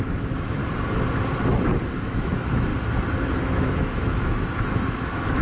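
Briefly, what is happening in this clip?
Strong wind buffeting the microphone, a continuous gusty rumble, over a vehicle engine running steadily.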